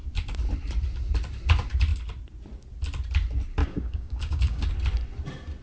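Computer keyboard being typed on: irregular key clicks in short runs over a faint low hum.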